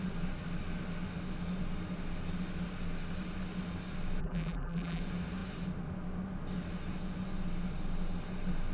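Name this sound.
spray gun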